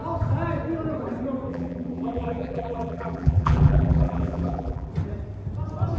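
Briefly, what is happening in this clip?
Players' voices calling and shouting across an indoor five-a-side pitch, echoing in a large hall, with a few dull thuds of a football being kicked, the loudest late on.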